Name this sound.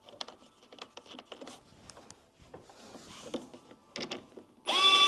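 electric screwdriver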